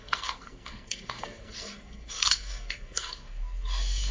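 Someone chewing and biting into food close to the microphone, with scattered short crunchy clicks. A low rumble comes up near the end.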